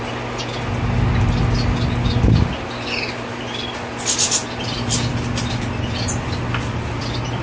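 European goldfinch moving about a cage and picking at a hanging sprig of amaranth leaves: light rustles and small ticks, with a brief flutter a little past four seconds in. A single knock about two and a half seconds in is the loudest sound, over a steady low hum.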